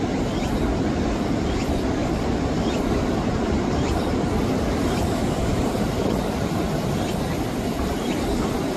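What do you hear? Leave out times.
Heavy surf breaking and surging over offshore rocks, stirred up by a typhoon swell: a steady, continuous wash of waves.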